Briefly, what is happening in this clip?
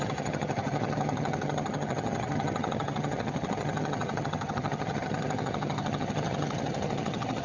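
Two open, deck-mounted engines of a jukung outrigger fishing boat running steadily under way, a fast, even knocking that keeps one speed.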